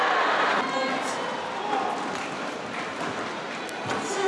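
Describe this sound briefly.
Badminton play in an arena: a few sharp racket-on-shuttlecock hits over steady crowd noise.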